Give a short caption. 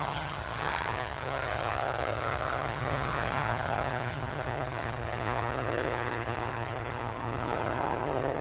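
F-35 fighter jet's afterburning F135 turbofan on a takeoff run.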